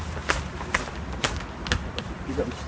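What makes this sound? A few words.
footsteps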